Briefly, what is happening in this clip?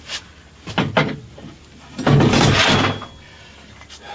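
Irregular metal clanks, knocks and rattles of a Harbor Freight drywall lift's steel frame, mast and winch parts being handled and fitted together.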